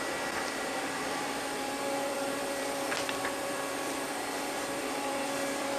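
Steady hum of a powered-up Mazak CNC lathe and its control cabinet, with a low steady tone and a fainter higher one. A sharp click comes just at the start and a quick double click about three seconds in.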